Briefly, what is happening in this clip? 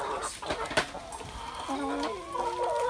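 Domestic hens clucking and calling, short bending calls through the whole stretch.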